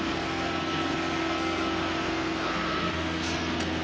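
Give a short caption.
Diesel engine running steadily at a constant speed, a continuous low hum with a steady tone over it.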